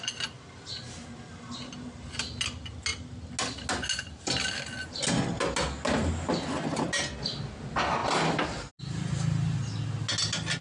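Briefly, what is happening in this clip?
Metal hand tools clinking and clattering against engine parts as a socket wrench on a long extension bar works the timing belt cover bolts.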